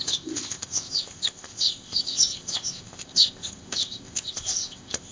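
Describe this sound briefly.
Many small birds chirping in a fast, continuous stream of short high notes. Soft clicks and crinkles of plastic gift ribbon being handled come through here and there.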